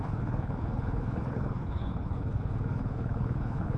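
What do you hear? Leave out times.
Motorcycle engine running with a slow, even thumping.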